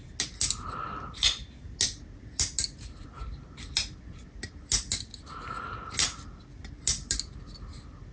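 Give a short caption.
Evolved EDC Rev prototype button-lock folding knives flicked open and closed again and again.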